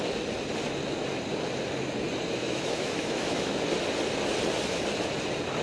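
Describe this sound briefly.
Off-road motorcycle running along a rough dirt trail, heard from a camera riding on the bike or rider: a steady, dense rumble of engine, wind and rattle with no clear pitch.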